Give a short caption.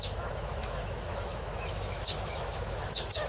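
Wild bird calls.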